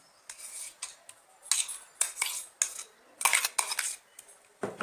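A steel spoon scraping and clinking against a steel mixer-grinder jar as thick spice paste is scraped out, in short clusters of sharp metallic clicks, with a duller knock near the end.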